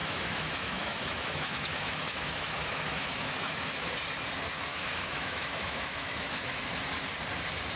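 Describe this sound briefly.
Freight train of loaded rail tank wagons rolling slowly past, its wheels running steadily over the rails with no break in the sound.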